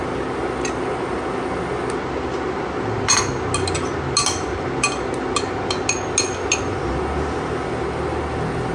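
Utensil clinking against dishes: a quick, uneven run of about ten light, ringing clinks lasting a few seconds, starting a little over a third of the way in, over a steady low kitchen hum.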